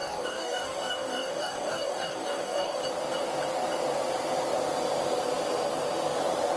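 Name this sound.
metal lathe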